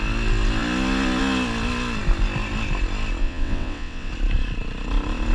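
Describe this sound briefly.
KTM dirt bike engine running hard on a trail climb, its revs rising and falling with throttle and gear changes, mixed with rough wind and ride noise.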